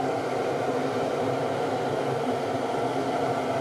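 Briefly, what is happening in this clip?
Steady mechanical whir with a constant hum of several fixed tones, unchanging throughout, like machinery or a fan running in a workshop.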